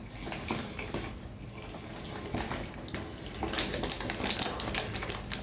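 Paper food wrapper crinkling and rustling as it is handled and scrunched, an irregular crackle that grows louder and busier from about four seconds in.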